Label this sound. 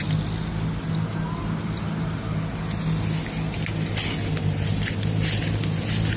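footsteps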